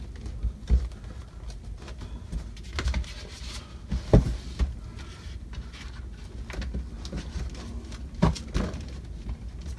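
Scattered light taps and clicks of push pins being pressed into the back of a canvas painting, with hands shifting the canvas on a paper towel. The loudest knock comes a little past four seconds in.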